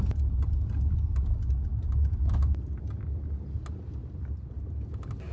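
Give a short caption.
Road and engine rumble inside a moving car's cabin, with frequent light rattling clicks from the interior.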